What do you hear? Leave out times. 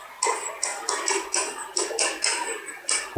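Chalk tapping and scratching on a blackboard as words are handwritten.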